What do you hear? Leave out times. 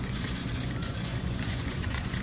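Wire shopping cart rolling over a hard store floor, its wheels rumbling and its basket rattling with steady irregular clicks.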